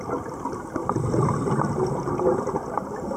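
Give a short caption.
Underwater sound of scuba divers' exhaled bubbles gurgling from their regulators, with a few sharp clicks.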